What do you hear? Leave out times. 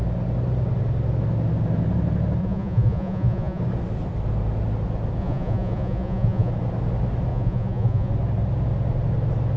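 Diesel engine of a Scania P410 truck running steadily under way, heard with road noise.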